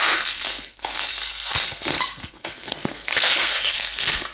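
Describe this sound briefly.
Clear plastic bubble wrap crinkling and rustling as it is handled and pulled off a boxed phone, in long loud spells broken by short pauses.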